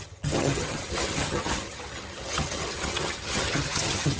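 Bubble wrap crinkling and rustling as it is handled and pulled out of a cardboard box, with a few soft knocks against the box.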